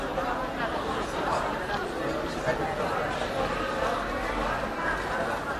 Waiting for the train in Napoli, central railways station
Naples, Italy, August 2010